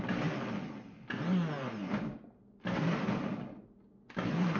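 Countertop blender pulsed in four short bursts of about a second each, its motor spinning up and winding down with each pulse. It is chopping onion, garlic, ginger and green chilies in the jar without water.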